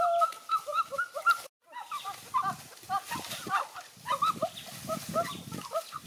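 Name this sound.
chicken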